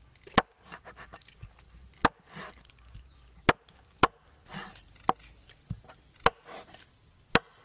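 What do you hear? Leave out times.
Chopping on wood.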